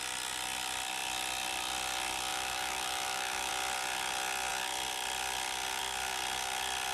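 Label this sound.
impact driver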